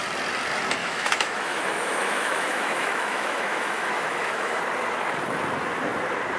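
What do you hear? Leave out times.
Small rail trolley's wheels rolling along steel rails, a steady noise with a few sharp clicks.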